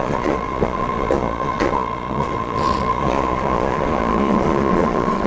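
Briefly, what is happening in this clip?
MBTA Red Line subway train rolling slowly into and along a station platform. Its wheels and running gear rumble and click over the track under a steady high-pitched squeal.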